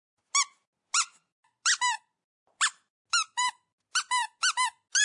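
Squeaky dog toy squeezed again and again, starting about half a second in: short, high squeaks that rise and fall in pitch, single at first, then coming faster in pairs.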